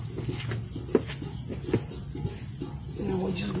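Steady high insect chirring, with a few light knocks as the wooden parts of an old cider press and its slatted pressing basket are handled.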